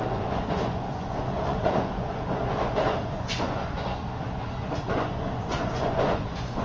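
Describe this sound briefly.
Running noise heard from inside a carriage of a Minobu Line electric train under way.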